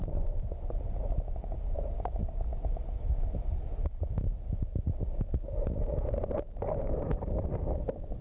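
Muffled low rumble of water, with many small clicks and knocks, picked up by a submerged Samsung W300 waterproof camera's own microphone as it is moved about in the pond weed.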